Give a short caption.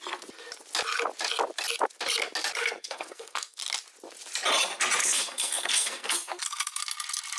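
Woodworking shop handling sounds: wooden barrel staves clattering and knocking together while pipe clamps are set and tightened, a dense string of quick knocks and clicks.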